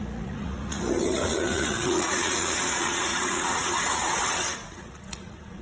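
Commercial flush-valve toilet flushing: a loud rush of water starts about half a second in, strongest at first, and cuts off shortly before the end.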